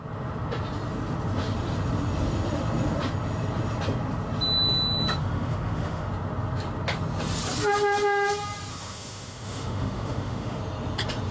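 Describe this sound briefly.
Train horn sounding.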